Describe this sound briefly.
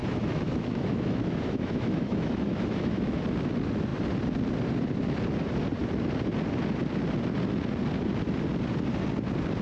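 Steady wind rushing over the action-camera microphone while riding a Honda CB1300SB motorcycle at speed, with a low rumble of engine and road noise beneath.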